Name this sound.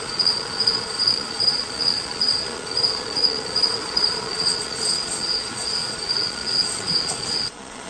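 cricket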